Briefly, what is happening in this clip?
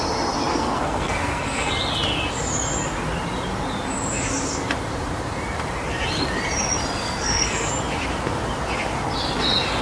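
Small songbirds chirping and singing in short, scattered phrases over a steady outdoor background rush.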